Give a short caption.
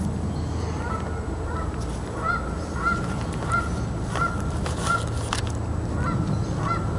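Waterfowl calling with a run of short, evenly spaced honks, over a steady low rumble.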